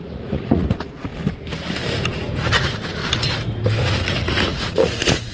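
Thin plastic wrapping bag crinkling and rustling in irregular crackles as it is handled and pulled open by hand.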